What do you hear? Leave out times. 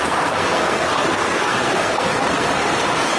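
Shallow stream running steadily over rocks.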